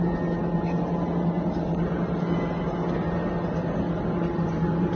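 Steady electric motor hum of a dumpling-wrapper rolling machine running, one low even tone with fainter higher tones over it.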